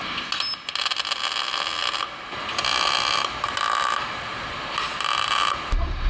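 MIG welder tack welding a steel rocker panel butt joint: about five short bursts of arc noise, the longest about a second and a half, with pauses between them. A deep hum starts near the end.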